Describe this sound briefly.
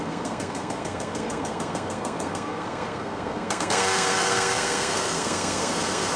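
Pneumatic robot arm working under a 5.0 kg load at its tip.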